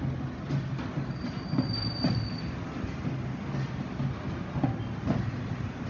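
Street traffic with motorcycles passing, a steady low engine hum. A brief high-pitched squeal lasts about a second, a little past the middle.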